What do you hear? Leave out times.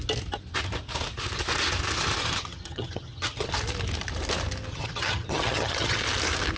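Small clicks and rustles of food preparation: a knife cutting leafy greens, a plastic noodle packet crinkling and dry instant noodles being broken into a wok. Chickens cluck now and then in the background.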